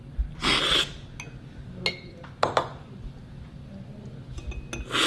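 Coffee slurped hard off cupping spoons twice, about a second in and again near the end, spraying it across the palate to taste it. Metal spoons clink a few times against glass cups in between.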